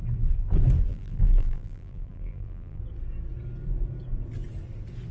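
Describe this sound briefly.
Car driving slowly on a rough road, heard from inside the cabin: a steady low rumble of engine and tyres.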